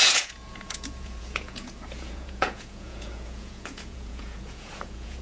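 An impact wrench runs for about half a second, spinning the crankshaft pulley bolt off a Honda D16 engine. A few light clicks follow as the socket and bolt are handled, over a low steady hum.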